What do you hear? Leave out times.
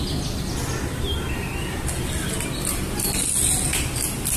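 A few sharp clicks and taps of a small plastic toy vehicle being handled and pushed on a hard tiled floor, over a quiet steady background.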